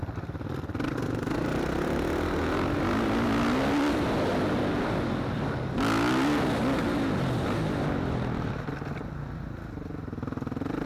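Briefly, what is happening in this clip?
Motocross bike engine heard from on board at speed, revving up and easing off again and again through the corners.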